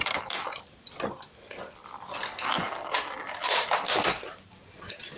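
Irregular handling noise close to the microphone: scattered clicks, knocks and rustles of objects being moved about, loudest in a cluster of knocks about three and a half to four and a half seconds in.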